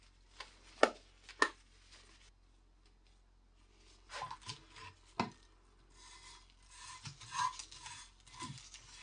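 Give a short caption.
A hand tool scraping and chipping hardened soil and rust crust off a buried, corroded antique iron in short, repeated strokes, with small clicks of loosened crumbs.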